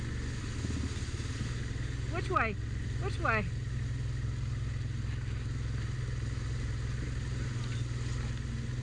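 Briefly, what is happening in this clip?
Yamaha 700 ATV's single-cylinder engine running steadily at low trail speed as it drives through a shallow, rocky creek.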